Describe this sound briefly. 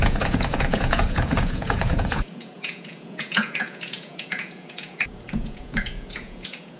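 Oil sizzling in a skillet as battered pan fish pieces fry, heard across several short edited clips.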